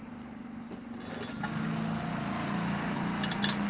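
A go-kart's small engine running steadily, growing louder about one and a half seconds in. A few light metallic clinks come near the end, and a dog barks once right at the end.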